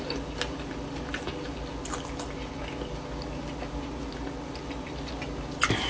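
A person chewing a bite of a hash-brown sandwich with small wet mouth clicks, then biting into it with a crunch about five and a half seconds in.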